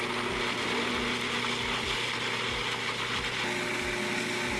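Food processor running steadily at full speed, its motor humming and the blade whirring through watermelon chunks as it purees them into juice.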